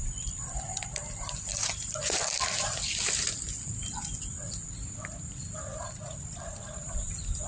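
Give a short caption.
Steady high-pitched insect chorus in a rural garden.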